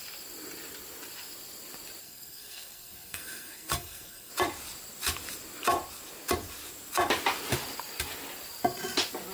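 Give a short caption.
Chopping.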